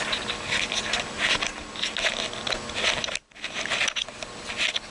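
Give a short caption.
Handling noise from the camera being fumbled against bedding: irregular scratching and rustling with many sharp clicks and crackles.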